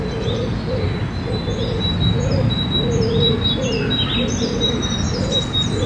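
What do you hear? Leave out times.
Wild birdsong: several small birds chirping and trilling high.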